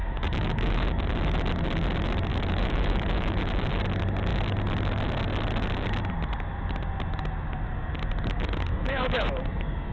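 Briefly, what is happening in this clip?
Steady loud road and wind noise inside a moving car, with a deep low rumble.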